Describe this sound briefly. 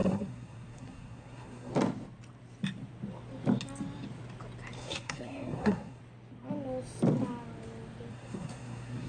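Fork and spoon clinking and scraping against a plate as rice and sausages are eaten, about a dozen scattered clinks. A steady low hum runs underneath.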